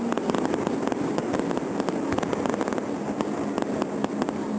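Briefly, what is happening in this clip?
Aerial fireworks going off in a dense, continuous run of pops and crackles as shells burst and their stars crackle.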